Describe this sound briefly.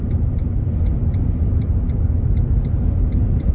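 Steady road and engine rumble inside a car's cabin driving at highway speed.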